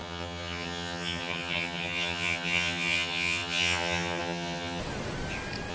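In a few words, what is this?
gull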